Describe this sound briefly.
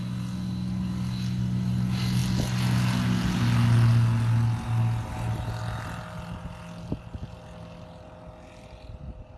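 Light propeller airplane's piston engine at full throttle on its takeoff run.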